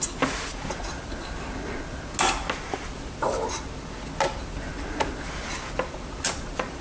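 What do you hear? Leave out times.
Irregular light clicks and taps, a couple of dozen, as a wooden toothpick prods and flips the small hinged parts on the front of a brass 1:32-scale model steam locomotive.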